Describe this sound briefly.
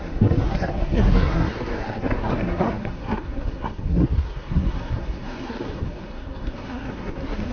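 Wind buffeting the microphone of a camera on a mountain bike riding down a dirt and leaf-litter woodland trail. The tyres roll over the ground and the bike gives frequent short knocks and rattles over bumps.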